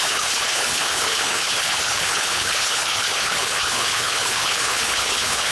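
A little waterfall: water running and splashing steadily over rocks into a shallow stream, an even, unbroken sound close by.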